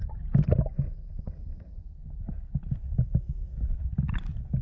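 Muffled underwater rumble with irregular knocks and clicks, as heard by a camera in a waterproof housing below the surface. The knocks cluster near the start and again about four seconds in.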